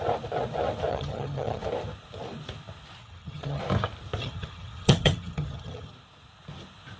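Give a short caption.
A cooking spoon stirring thick ogbono soup in an aluminium pot.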